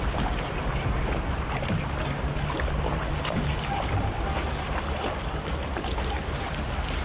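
Harbour ambience: a steady low rumble with scattered small clicks and knocks.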